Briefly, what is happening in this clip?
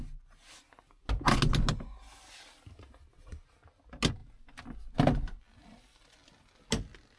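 Pickup camper shell's rear glass hatch being unlatched and pushed open from inside: a string of clunks and knocks.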